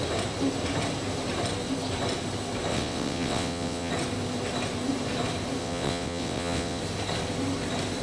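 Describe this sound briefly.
Bubble bag making machine running: a steady mechanical hum with a fast, even clatter from its mechanism.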